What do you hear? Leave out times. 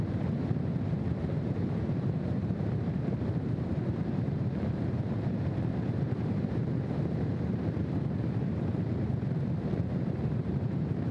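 Heavy, steady wind noise on the microphone of a Honda VFR750 motorcycle riding at speed, with the bike's V4 engine running steadily underneath. The sound stays even throughout, with no gear changes or revving.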